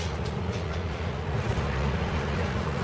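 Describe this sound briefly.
Cabin sound of a diesel city bus driving slowly: a steady low engine drone with tyre noise from the wet, slushy road and a few faint ticks of rattling.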